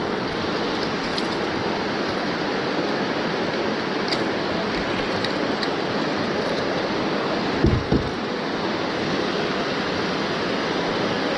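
Steady rush of river water running over rocks, with a brief low thump about seven and a half seconds in.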